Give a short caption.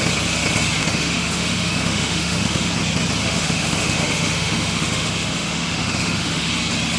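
Engine of a tracked remote-control lawn mower running steadily as the mower drives over grass, a low, even drone.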